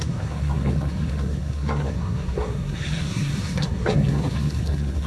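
Boat engine idling with a steady low hum, and a single knock about a third of half a second in.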